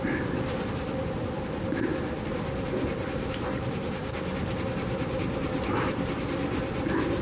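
Coloured pencil shading on drawing paper: a faint, steady scratching of the pencil strokes, with a light knock about two seconds in.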